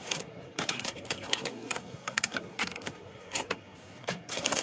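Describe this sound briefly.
Small metal bicycle parts, brake arms and headset spacers, clinking and clicking against one another as they are handled and washed in a bucket of soapy water, with frequent sharp clinks over a steady low hum.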